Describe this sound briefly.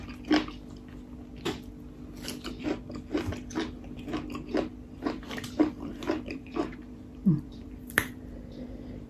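A person chewing raw leafy wild greens at close range.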